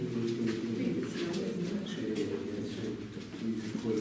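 Indistinct, muffled voices of people talking, with scattered footsteps on a hard floor.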